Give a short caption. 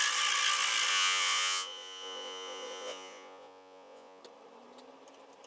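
A handheld power tool cutting into a wooden workpiece.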